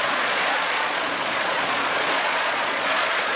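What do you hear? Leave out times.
A stream of nuts pouring from a tilted stainless steel drum into a steel bucket-elevator hopper: a steady, even rushing hiss of kernels landing on kernels and steel. A steady machine hum runs underneath.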